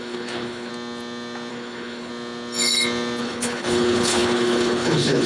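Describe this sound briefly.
Steady electrical mains hum.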